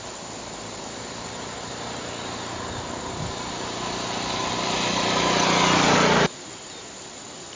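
A vehicle engine humming and growing steadily louder, cut off abruptly about six and a half seconds in, over a steady high-pitched insect buzz.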